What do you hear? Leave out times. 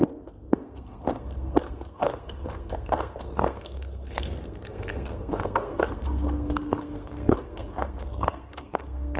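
Close-miked mouth sounds of eating fried chicken and pakora: chewing and biting, with many small sharp wet clicks and light crunches.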